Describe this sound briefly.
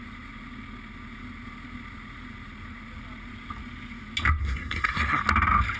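A few knocks and rustles of handling.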